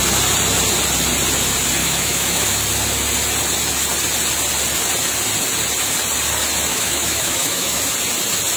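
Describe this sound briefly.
Steady rushing of water from flowing floodwater in heavy rain, an even hiss with no breaks.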